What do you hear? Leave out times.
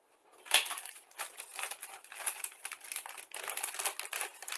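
Clear plastic bag of model-kit sprues crinkling and crackling as it is handled, in irregular stretches with short pauses.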